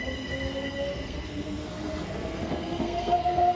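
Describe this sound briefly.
Class 377 Electrostar electric multiple unit pulling out and accelerating past, with an electric whine that rises in pitch as it gathers speed over a rumble of wheels on the rails.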